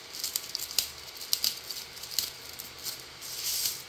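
Thin protective wrapping crinkling and rustling as it is pulled down off a portable speaker, with scattered small clicks and a longer stretch of crinkling near the end.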